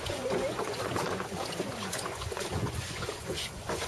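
People talking indistinctly over a low steady hum, with scattered small knocks.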